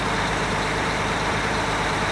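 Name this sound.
fire truck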